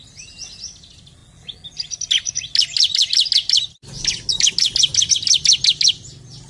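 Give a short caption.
Bar-winged prinia (ciblek) singing.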